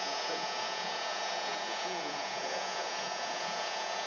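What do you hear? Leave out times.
ShopBot CNC router's spindle running steadily at speed, a constant high whine over an even rush of air, while the bit moves through a test pass above the workpiece without cutting.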